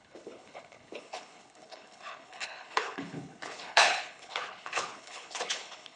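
Hands handling a plastic BMW E39 Hella headlight housing: a scatter of faint clicks and light knocks, the loudest about three and a half seconds in.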